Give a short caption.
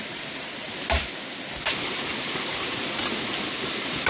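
Machete chopping into a standing bamboo culm.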